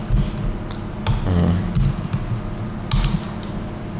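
Scattered clicks of a computer mouse and keyboard keys, about five of them roughly a second apart.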